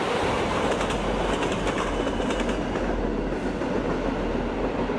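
Passenger train cars rolling past on steel rails with a steady, loud rumble, and a run of wheel clicks over the rail joints about a second in.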